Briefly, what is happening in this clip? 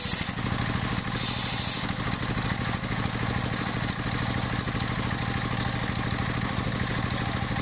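Engine-driven circular sawmill blade ripping a coconut palm log lengthwise, over the steady pulsing run of its engine.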